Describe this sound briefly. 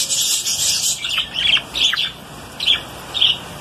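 Budgerigars chattering.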